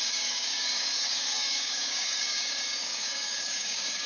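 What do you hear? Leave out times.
Knocks and clanks of a log being shifted on the steel bed of a Wood-Mizer LT15 band sawmill.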